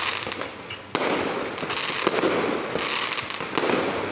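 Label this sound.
fireworks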